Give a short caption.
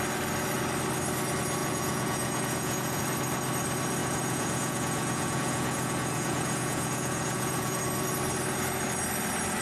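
A TOS WD-130 floor-type horizontal boring mill with a 5-inch spindle, running: a steady mechanical whir with many held tones from the spindle drive.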